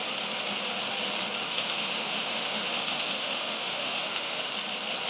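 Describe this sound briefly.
Motorised Mould King 11012 brick-built roller coaster running: its electric motor and drive keep up a steady mechanical whirr and rattle.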